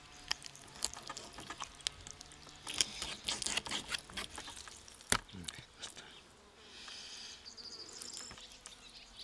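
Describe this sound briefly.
Kitchen knife slicing and scraping through fish flesh and skin on a wooden cutting board, with short clicks and taps of the blade on the board.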